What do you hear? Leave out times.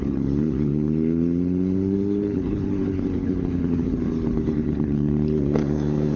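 Honda CBR600RR inline-four with an aftermarket MGP exhaust, heard from the rider's seat while riding at low speed. The engine pitch dips, rises briefly.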